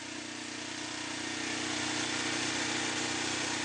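An engine humming steadily, with a rushing noise that swells to a peak about two and a half seconds in and then eases off.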